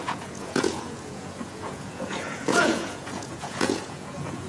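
Tennis racquets striking the ball in a rally: three sharp hits, about a second in, near three seconds in, and again about a second later.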